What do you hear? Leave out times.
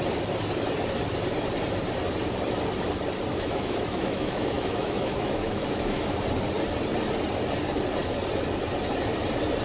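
Cabin sound of a 2007 NABI 60-BRT articulated bus under way: the steady drone of its Cummins Westport ISL G natural-gas engine under road and wind noise.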